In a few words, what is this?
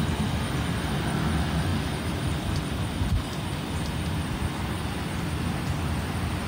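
vehicle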